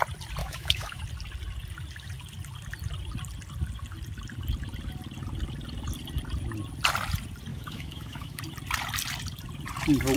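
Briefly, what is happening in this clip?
Hands sloshing and splashing in shallow muddy paddy water while feeling for fish.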